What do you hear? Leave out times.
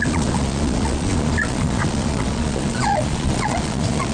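Five-week-old puppies giving scattered short, high whimpers and squeaks, over a steady low rumble.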